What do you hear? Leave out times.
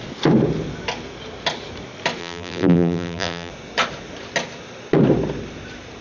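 A drill squad's rifles and boots striking in unison during a silent rifle drill.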